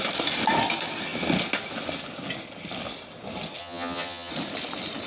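Small pedal bike's tyres skidding and crunching over a trail of bark chippings and dirt, with a sharp knock under a second in.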